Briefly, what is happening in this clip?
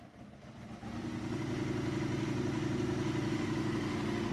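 2000 Aprilia RSV Mille's 998 cc 60-degree V-twin engine idling, revved in several short throttle blips that rise in pitch and fall back to idle.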